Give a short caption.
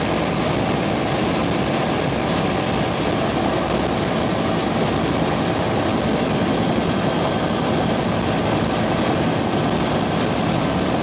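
Helicopter in flight heard from inside the cabin: a loud, steady drone of engine, rotor and wind, with a few constant whines running through it.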